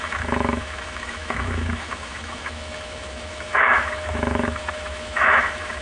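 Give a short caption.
Animal calls at close range.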